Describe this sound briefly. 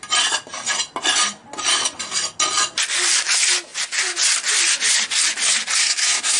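Rapid back-and-forth rasping strokes as a sycamore wood rake handle is smoothed by hand.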